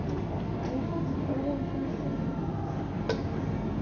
weißwasser, bautzener str, night filling station
night time at a local 24 hour open filling station. the sound of the d´gas automat, steps and inside the station. In the background the local youth hanging around.
soundmap d - social ambiences and topographic field recordings